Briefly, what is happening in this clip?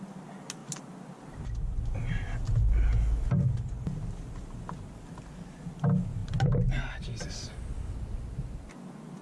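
Hands working rubber vacuum hoses and clamps off a car engine's intake manifold: scattered clicks and knocks of hose and fittings. A low rumble comes and goes in two long stretches and breaks off sharply between them.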